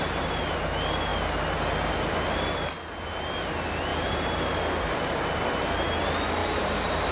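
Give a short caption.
Electric motor and propeller of a small Turnigy Piaget RC aerobatic plane whining in flight, the pitch wavering up and down as the throttle is worked, over a constant background hiss.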